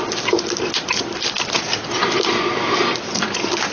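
Thin plastic wrapper crinkling and crackling in quick irregular clicks as a sticky nougat bar is pulled and peeled off it by hand.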